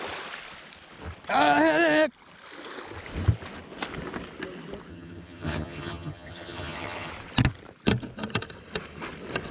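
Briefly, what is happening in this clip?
Water sloshing around a kayak, with scattered knocks on the hull.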